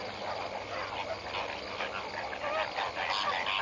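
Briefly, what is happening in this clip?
A dense chorus of frogs croaking.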